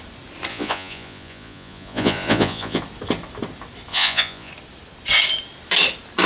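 Metal tools working on a shovelhead's pushrod tubes: faint small clicks and scrapes of a screwdriver levering the pushrod tube cover clips, then four sharp metal clanks from about three and a half seconds in, one ringing briefly, as tools meet the tubes and the steel workbench.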